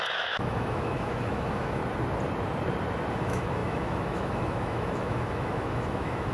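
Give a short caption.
Steady low outdoor rumble of city traffic and a distant passenger train, with no distinct events.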